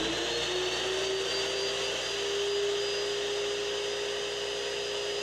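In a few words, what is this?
chop saw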